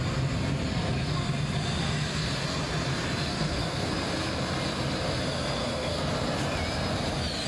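Modified pulling tractor's engines at full throttle, dragging the weight-transfer sled. A loud, steady engine noise with a high whine.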